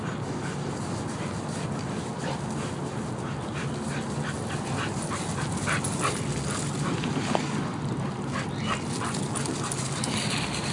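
A dog moving about at close range: soft scuffs and scattered light clicks, with faint dog noises.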